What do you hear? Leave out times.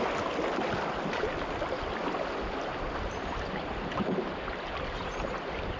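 Fast river water rushing and splashing through a shallow riffle close to a boat-mounted camera, steady throughout, with a couple of brief low bumps.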